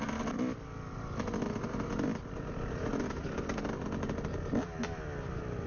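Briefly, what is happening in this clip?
Yamaha YZ250 dirt bike's engine running as it is ridden, heard from on the bike, its pitch rising and falling with the throttle.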